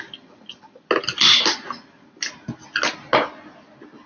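Fingers rubbing and pressing sticky vinyl transfer tape onto a clear plastic box lid: scattered clicks and taps on the plastic, and a scratchy crinkling rustle of the tape about one and a half seconds in.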